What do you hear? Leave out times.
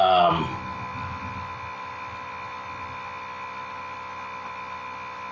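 A steady electrical hum with a few fixed tones.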